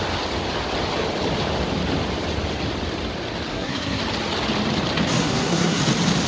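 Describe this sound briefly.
Ryko SoftGloss XS in-bay car wash machine washing a pickup truck: spinning cloth brushes and water spray make a steady rushing noise.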